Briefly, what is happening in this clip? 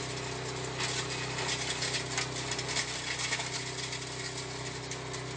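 Kioritz KS50 engine-driven wood chipper-shredder, its Honda 5-horsepower single-cylinder engine running steadily under load while branches are fed in and chopped. Scattered sharp cracks and crunches of the wood breaking up sound over the steady engine.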